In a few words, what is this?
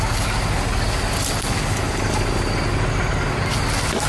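vine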